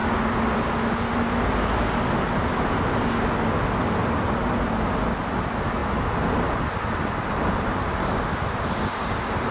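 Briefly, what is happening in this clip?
Jet engine noise of a Boeing 787-9 airliner passing high overhead.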